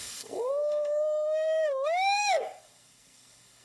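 A long, high held howl-like vocal note lasting about two seconds. It dips briefly, then rises in pitch before it breaks off.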